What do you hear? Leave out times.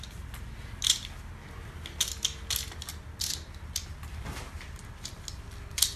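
Irregular sharp clicks and creaks as a handheld tool is pressed and worked against a cardboard box, over a low steady hum.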